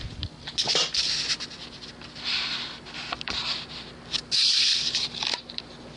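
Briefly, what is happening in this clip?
Hunter 1886 Series ceiling fan's small 172 × 15 mm spinner motor running with a steady low hum as the fan is switched to medium speed.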